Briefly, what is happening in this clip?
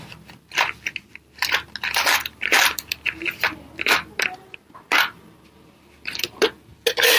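A small plastic coin jar being opened and handled: a string of short clicks, crinkles and knocks.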